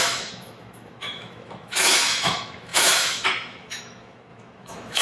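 Cordless power driver running the pump's manifold bolts down in four short bursts: one at the start, two about a second apart around the middle, and one near the end, each starting sharply and fading over about half a second.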